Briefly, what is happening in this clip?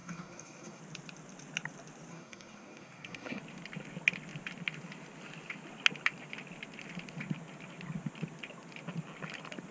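Underwater sound heard through a camera's waterproof housing: scattered faint crackling clicks, with muffled knocks and rustles from hands working among sand, shells and rocks on a creek bed.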